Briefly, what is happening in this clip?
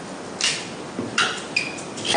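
Kitchen knife chopping green bell pepper on a thick wooden chopping block.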